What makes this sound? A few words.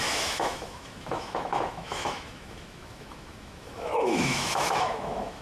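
breathing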